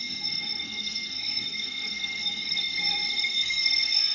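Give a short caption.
Fire alarm bell ringing continuously, set off by the ceiling smoke detector under an aerosol smoke test.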